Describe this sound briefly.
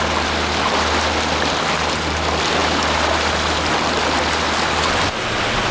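Steady rush of water with a low hum from a boat's engines running.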